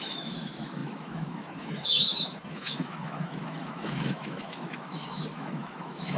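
Small garden birds chirping: faint high calls at first, then a loud burst of high chirps a little after a second in, with a few short clicks.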